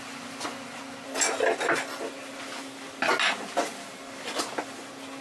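Light clinks and knocks of metal against wood from handling the steel legs and frame of a fold-down oak cutting board: two quick clusters, then a few lighter taps near the end, over a steady faint hum.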